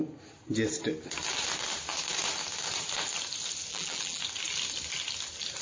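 Curry leaves frying in hot coconut oil in a nonstick pan. The crackling and sizzling set in suddenly just over a second in and keep going.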